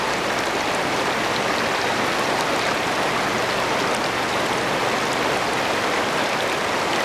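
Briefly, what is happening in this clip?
Shallow river rushing over rocks in rapids, a steady wash of water close to the microphone.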